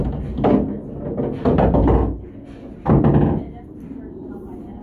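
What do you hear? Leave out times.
Pool shot: a cue striking the cue ball.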